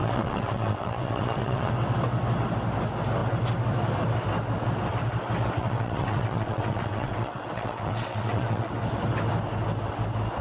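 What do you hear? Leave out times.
Heavy construction-machine engines running steadily with a deep, constant hum.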